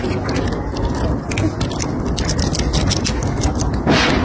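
Macaque cracking peanut shells with its teeth and chewing: a run of sharp, irregular crunching clicks, with one short louder burst about four seconds in.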